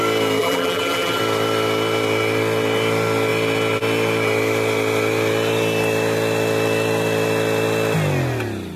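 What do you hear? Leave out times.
An engine running at a steady speed.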